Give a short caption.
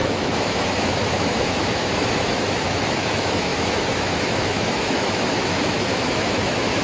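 Waterfall.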